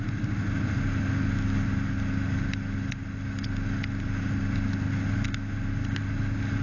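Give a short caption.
Motorcycle engine running at a steady cruising speed, heard from an onboard camera with wind rushing over the microphone.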